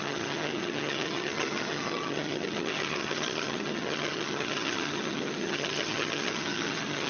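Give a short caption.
Freight train of tank cars and a covered hopper rolling past at close range: a loud, steady rolling noise and clatter of steel wheels on the rails.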